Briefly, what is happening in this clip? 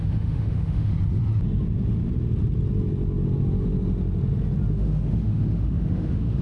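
Several large motorcycles riding slowly past in a convoy, their engines running with a deep, steady drone, the pitch now and then rising and falling as riders open and close the throttle.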